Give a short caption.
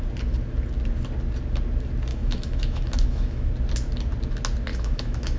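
Foil wrapper on a chocolate-covered peanut marzipan candy being peeled open by hand: scattered irregular crackles and clicks, over a low steady hum.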